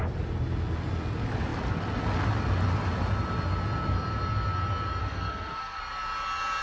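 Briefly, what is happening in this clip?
A car driving.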